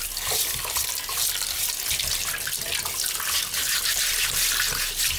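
Running tap water splashing into a kitchen sink as hands scrub a singed goat's head under the stream, rubbing off the burnt skin. A steady rush of water with irregular splashes and drips.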